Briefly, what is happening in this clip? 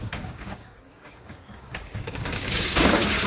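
Nylon fabric of a pop-up cat enclosure rustling and scratching as cats scramble across it and dart into its tunnel.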